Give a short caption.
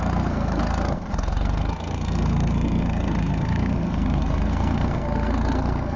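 Solis tractor's diesel engine running steadily while the tractor pulls a reversible mouldboard plough through the soil.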